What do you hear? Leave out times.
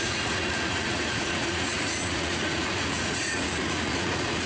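Tank cars of a freight unit train rolling past, a steady loud noise of steel wheels running on rail.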